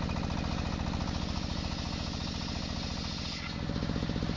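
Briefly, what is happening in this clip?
Stationary single-cylinder diesel engine running steadily and belt-driving a circular saw blade.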